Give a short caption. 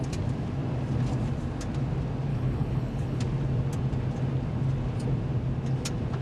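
Car driving on a gravel road, heard from inside the cabin: a steady drone of engine and tyres with a low hum, and scattered faint ticks.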